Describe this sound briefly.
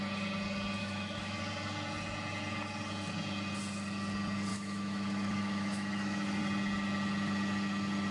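Manure-processing fermentation machine running, its motor turning a spiral mixing blade through chicken manure.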